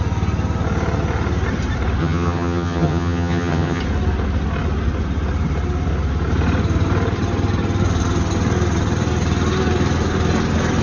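A motor running steadily with a constant low rumble.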